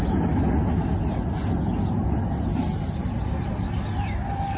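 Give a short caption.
Outdoor ambience.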